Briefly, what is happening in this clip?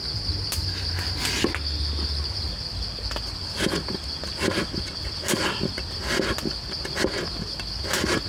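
Cleaver chopping a carrot on a chopping board.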